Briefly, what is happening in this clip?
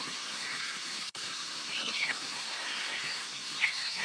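White stork chicks begging with short, thin, mewing calls while the adult feeds them, several calls scattered through.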